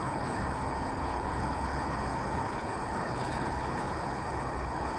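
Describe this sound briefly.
Radio-controlled P-51D Mustang model plane in flight, its motor and propeller running at a steady pitch with a constant rush of air over the plane, picked up by the camera on board.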